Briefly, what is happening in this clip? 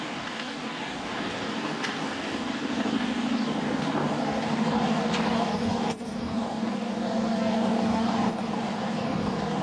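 Aston Martin DB11 being driven on a test run after a loose front suspension bolt was tightened. Its engine and road noise grow steadily louder as it gets under way.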